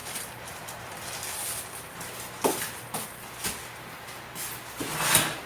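Three light knocks about half a second apart, then a kitchen drawer opened and its contents rattling about five seconds in, the loudest sound here, as kitchen scissors are fetched.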